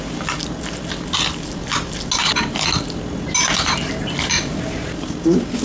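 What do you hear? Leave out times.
Metal utensil clinking and scraping against a glass mixing bowl while stirring thick egg salad.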